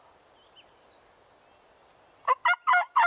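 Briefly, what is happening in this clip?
Turkey calling in loud bursts of rapid, evenly repeated notes.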